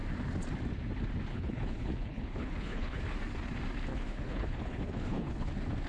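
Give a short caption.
Wind buffeting an action camera's microphone on a mountain bike riding downhill, with the bike's tyres rolling over dirt and gravel and a few light knocks and rattles.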